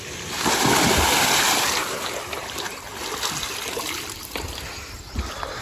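Water splashing in a swimming pool: a sudden splash about a second in that fades away over the next second or so, over a low background of moving water.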